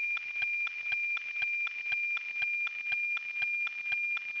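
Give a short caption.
NOAA 19 weather satellite's APT picture signal, received on 137.1 MHz and FM-demodulated.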